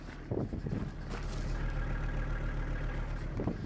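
A VW T4 Transporter's five-cylinder diesel engine idling steadily, louder from about half a second in.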